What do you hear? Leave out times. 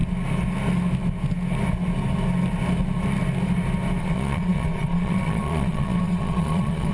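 Offshore powerboat's engines running steadily at speed: a constant low drone mixed with the rush of wind and water past the hull.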